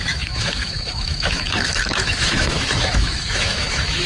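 Twigs and leafy branches snapping and rustling as someone pushes through dense brush, a run of sharp cracks with the loudest in the middle. A thin steady high tone sounds behind them and stops near the end.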